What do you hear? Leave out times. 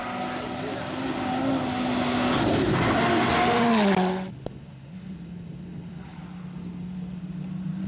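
Rally cars at full throttle on gravel stages, passing one after another: each engine note climbs as a car approaches and drops in pitch as it goes by, with gearshifts in between.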